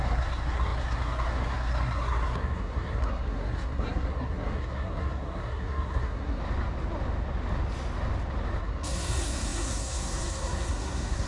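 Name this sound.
bus engine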